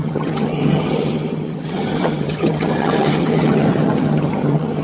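Light wind and water noise on open water, brightening into a hiss twice, with a few faint ticks.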